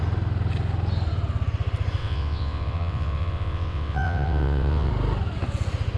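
Yamaha Aerox 155 scooter's single-cylinder engine running with an even low beat as the scooter rides past and pulls up. No brake squeal is heard: the rear drum brake has just been cleaned and is no longer noisy.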